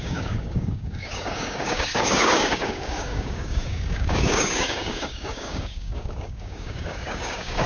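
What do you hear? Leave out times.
ARRMA Kraton V4 1/8-scale RC monster truck running over dirt.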